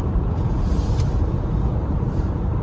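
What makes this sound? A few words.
car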